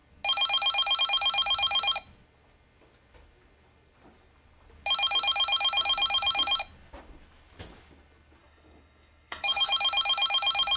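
Corded telephone's bell ringing three times. Each ring lasts about two seconds with a rapid trill, and the rings come a few seconds apart.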